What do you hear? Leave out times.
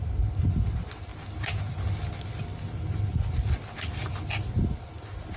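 A knife slicing strawberries on a glass cutting board.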